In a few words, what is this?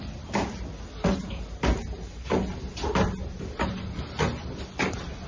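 footsteps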